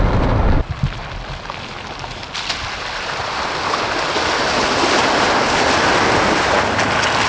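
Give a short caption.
Vehicle road and wind noise.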